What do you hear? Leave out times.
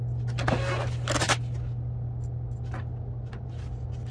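Printed thermal shipping labels being handled.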